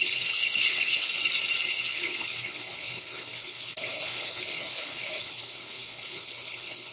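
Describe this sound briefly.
Butter and oil sizzling and bubbling as the butter melts and foams in a steel pot. It thins for a while.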